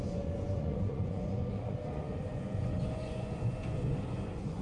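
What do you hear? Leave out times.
Onboard sound of a Kawasaki Nippon Sharyo C751B metro train running, with a steady low rumble of wheels on rail.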